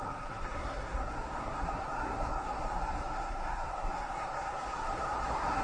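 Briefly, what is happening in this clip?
Electric motorbike's drive motor whining over wind and road rumble.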